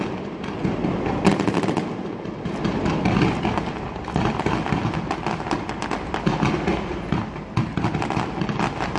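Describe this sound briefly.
Fireworks display: a dense, continuous barrage of bangs and crackling from pyrotechnics, without a pause.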